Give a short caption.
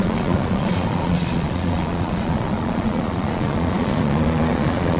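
Lisbon Remodelado tram running past close by on street rails, its wheels rumbling and rattling over the track, amid street traffic.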